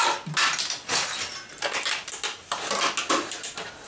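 Clatter and crunching of a boombox's circuit boards and loose metal and plastic parts being handled and knocked on a wooden workbench: a string of sharp, irregular knocks and rattles, the loudest right at the start.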